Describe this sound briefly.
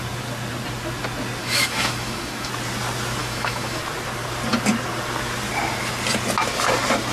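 Camera handling noise: a few scattered light clicks and knocks over a faint steady low hum.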